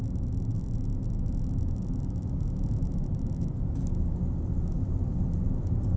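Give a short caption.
Steady low rumble of a car's engine and tyres on the road, heard from inside the cabin, growing slightly louder as the car gathers speed.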